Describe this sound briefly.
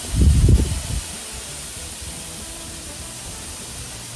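Marinated pork loin slices sizzling on a hot grill grate as they are laid on one after another, a steady hiss.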